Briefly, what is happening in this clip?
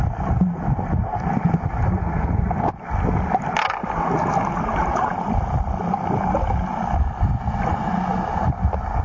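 Underwater sound picked up by a camera below the surface: a steady low rumble and water noise.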